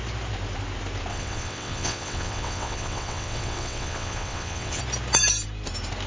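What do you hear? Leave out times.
Engine oil draining in a thin steady stream from the oil pan into a drain pan, with a few sharp metallic clinks.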